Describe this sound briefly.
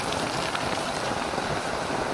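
Heavy rain pouring steadily, a dense, even patter of countless drops with no letup.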